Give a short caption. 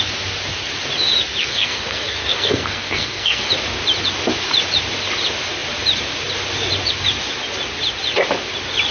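Chickens calling in the coop: many short, high chirps keep coming throughout, faint, with a few soft rustles and knocks from nesting fibre being handled.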